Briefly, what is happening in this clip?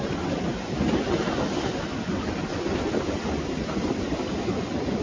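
Rough sea waves breaking and washing around a swamped boat in rocky shallows, with strong wind buffeting the microphone: a continuous loud rushing that rises and falls with the surges.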